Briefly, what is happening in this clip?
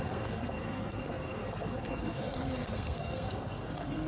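Steady drone of insects in several high tones, over a low rumble, with scattered faint clicks.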